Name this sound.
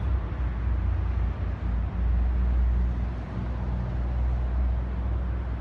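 ambient noise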